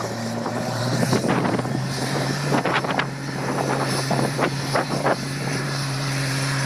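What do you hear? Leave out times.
Diesel pickup truck's engine holding a steady, slowly climbing note on the drag strip start line.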